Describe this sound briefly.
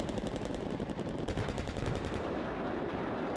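Heavy automatic gunfire, dense and continuous.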